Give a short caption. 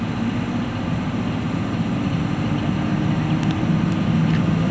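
Diesel train at a standstill or crawling, with the V12 diesel engine of its JR DE10 diesel-hydraulic locomotive running steadily at idle.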